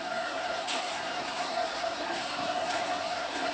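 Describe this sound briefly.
MIG welder at work on a steel frame.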